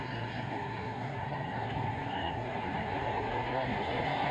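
Steady background noise, with a few faint short high chirps.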